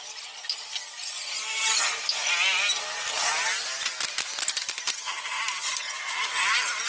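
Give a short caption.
Petrol with a little oil mixed in being poured from a plastic bottle through a tube, gurgling, amid light clicks and knocks of handling. It is the small priming charge the engine gets so it can fire without engine oil.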